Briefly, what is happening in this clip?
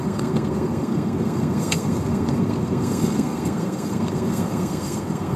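Car driving on a road, heard from inside the cabin: steady engine and road noise. A few sharp clicks stand out.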